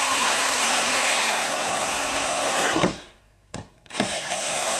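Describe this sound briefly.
Electric power tool motor running in several long runs, its pitch sliding up and down.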